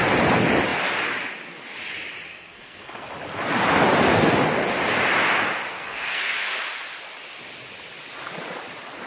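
Small sea waves breaking on a pebble beach and washing up over the stones. They come in surges a few seconds apart: one at the start, the loudest from about three and a half seconds in, and a quieter wash toward the end.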